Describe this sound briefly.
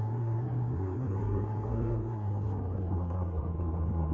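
Dirt late model race car's V8 engine, heard from inside the car at racing speed. It revs up on the straights and eases off into the turns.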